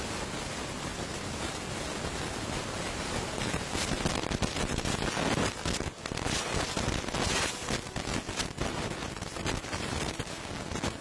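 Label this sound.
static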